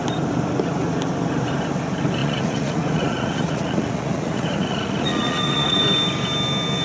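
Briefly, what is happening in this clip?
Inside a city bus standing at a traffic light.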